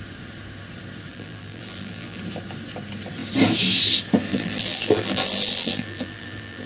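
A sheet of paper being slid and turned across a tabletop: a rubbing, hissing rustle lasting about two and a half seconds, starting around halfway through.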